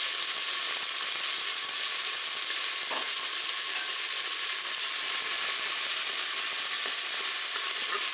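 Frozen sliced onions sizzling steadily in hot olive oil in a Cookeo multicooker bowl on its browning setting, with a wooden spoon stirring them near the end.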